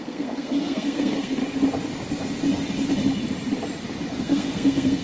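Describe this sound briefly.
Vivalto double-deck passenger coaches of a regional train rolling past.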